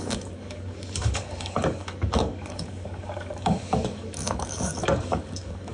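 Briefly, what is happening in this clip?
Irregular metallic clicks and knocks from a handheld shower head and its metal hose being handled against the faucet, right at the microphone, over a steady low hum.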